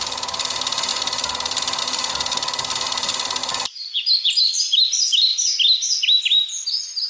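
Film-projector clatter: a fast, even mechanical rattle that stops abruptly about three and a half seconds in. Small birds then chirp in many quick, falling notes.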